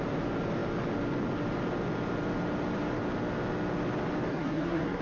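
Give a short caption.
Royal Enfield GT 650's 648 cc parallel-twin engine running steadily at highway cruising speed, with wind noise underneath.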